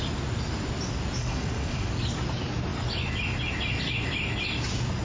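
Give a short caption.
Outdoor ambience.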